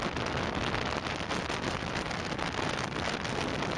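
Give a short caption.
Honda CBR1000F inline-four engine running at a steady cruise, heard under a heavy rush of wind on the microphone.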